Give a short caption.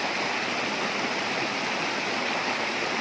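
Small rocky stream rushing steadily over stones and little cascades.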